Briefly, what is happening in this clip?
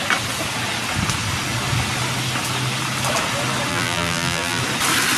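Hot oil sizzling in a frying pan.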